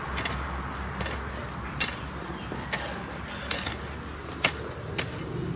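Long-handled hoe chopping and scraping into loose, compost-rich soil: faint short strokes about once a second.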